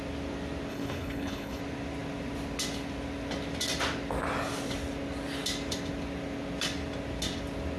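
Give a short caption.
Irregular metal clicks and clunks as a two-stroke bicycle kit engine with its carburetor is worked into a tight small bicycle frame, about half a dozen knocks spread through, over a steady low hum.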